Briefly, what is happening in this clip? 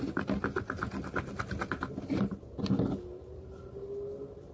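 Homemade slime being squeezed and stirred by hand in a plastic tub.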